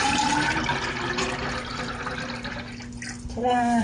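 Liquid ceramic glaze poured from a tub into a plastic graduated cylinder, filling it for a specific-gravity measurement. The pour is loudest at the start and trails off over about three seconds.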